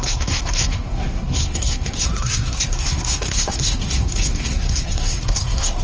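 Hand trigger sprayer misting chili plant leaves, squeezed again and again: a rapid run of short hisses, several each second.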